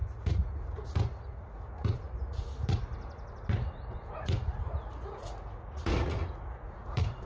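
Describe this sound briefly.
Basketball being dribbled.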